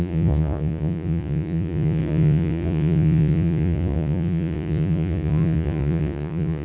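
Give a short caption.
Boat engine running steadily, a low hum with a slight pulsing beat, over the rush of water and wind.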